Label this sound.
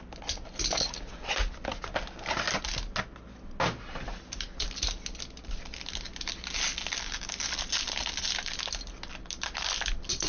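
card pack wrapper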